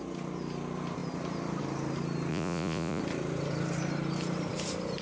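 A motor vehicle's engine passing close by: a steady hum that grows louder for about four seconds, then fades away near the end.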